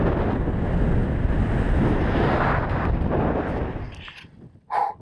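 Loud wind rushing over an action camera's microphone on a moving road bicycle, dying away about three and a half seconds in.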